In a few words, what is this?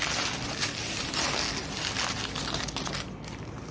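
sandwich wrapper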